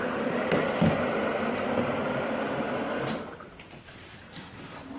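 Rexton ceiling exhaust fan running with a steady, quiet whir, with two light clicks about a second in. A little past three seconds the whir dies away as the fan is switched off, and a click comes near the end.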